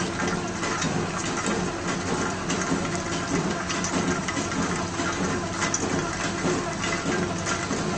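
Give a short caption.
Automatic batasha (jaggery sugar-drop) making machine running with its conveyor belt: a steady mechanical hum and rush with frequent light clicks.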